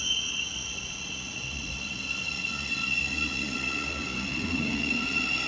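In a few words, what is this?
electric train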